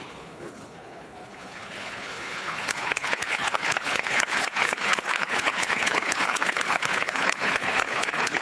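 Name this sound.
knocker and applause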